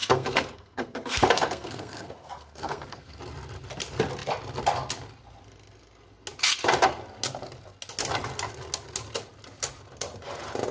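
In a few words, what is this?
spinning top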